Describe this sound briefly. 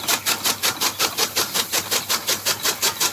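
Toka chaff cutter running, its flywheel-driven blades chopping dry straw into fodder in a rapid, even run of cutting strokes.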